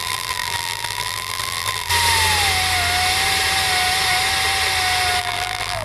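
Hand-held pneumatic drill running steadily against the aircraft's aluminium skin, a high whine over loud air hiss. The whine settles a little lower about two and a half seconds in, then the tool is let off and spins down quickly near the end.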